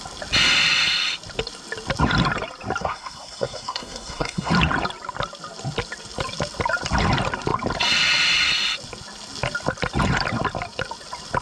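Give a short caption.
A scuba diver's regulator breathing underwater.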